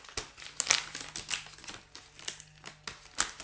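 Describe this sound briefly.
Plastic snack bag of veggie straws crinkling in irregular crackles as it is handled and turned, mixed with the crunchy chewing of a veggie straw.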